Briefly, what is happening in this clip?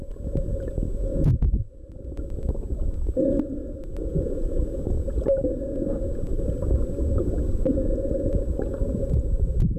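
Muffled underwater rumbling and gurgling of water moving around a submerged camera, dull and low with the highs cut off.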